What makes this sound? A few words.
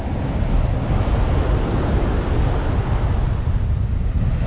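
ocean waves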